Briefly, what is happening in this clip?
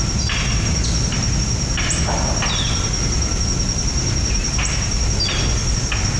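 A steady high-pitched insect drone throughout.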